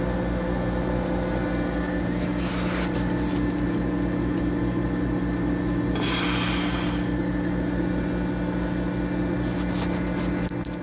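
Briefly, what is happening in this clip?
Steady hum from running reef-aquarium equipment, several steady tones over a low whir.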